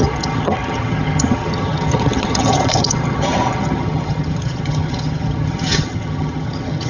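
Water dripping and trickling from an open copper pipe onto concrete, with a few sharp clicks and taps; one click about half a second in is the loudest.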